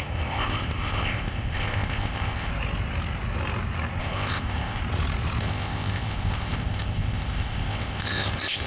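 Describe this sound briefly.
Two Beyblade Burst tops, one of them Divine Belial, spinning against each other in a plastic stadium.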